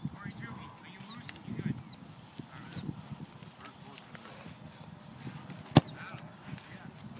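A football kicked off a tee: one sharp smack of the foot striking the ball about five and a half seconds in, the loudest sound. Throughout, a bird repeats a short high chirp roughly once a second.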